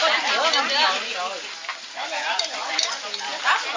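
Long chopsticks tossing cooked noodles in a large aluminium pot, the wet noodles shifting, with a few light clicks against the metal.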